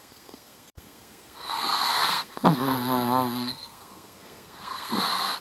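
Overweight Chihuahua snoring in its sleep. A rough snoring breath comes about one and a half seconds in and turns into a pitched, wavering snore for about a second. A second, shorter rough breath follows near the end.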